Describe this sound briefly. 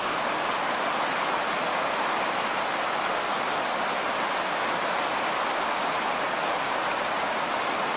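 Steady rush of flowing river water, with a continuous high-pitched insect drone over it.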